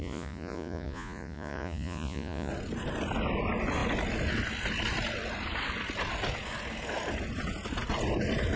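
Mountain bike (2017 Liv Pique 3) riding over dirt singletrack: continuous rushing noise of tyres on the trail and wind on a chest-mounted action camera's microphone. It swells and dips, loudest about eight seconds in.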